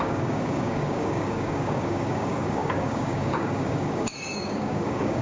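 Puffed-rice (muri) roasting machine running with a steady mechanical rumble as its stainless-steel drum turns, puffed rice rattling and pouring out of its mouth. There is a brief high metallic clink about four seconds in.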